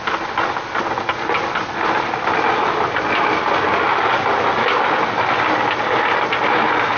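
Ship's anchor chain clanking and rattling as the anchor is hauled up, over a steady rush of water spray. The sound builds over the first couple of seconds.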